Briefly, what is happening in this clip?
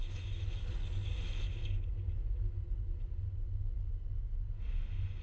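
Car driving along a paved road, picked up by an action camera mounted on the outside of the car: a steady low rumble of road and wind noise.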